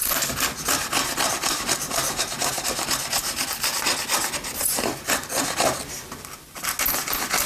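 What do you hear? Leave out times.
Wooden mallet driving a bench chisel through the thin wood ridges left by saw kerfs, knocking out the waste of a dado notch in quick runs of sharp knocks.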